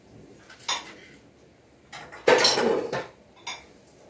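Metal cookware being handled: a sharp clink about a second in, a louder clatter of pots lasting most of a second past the middle, and another clink near the end.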